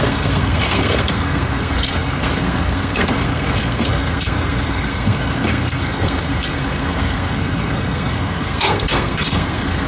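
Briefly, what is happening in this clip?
Dumpster contents being handled and rummaged with a plastic reacher-grabber.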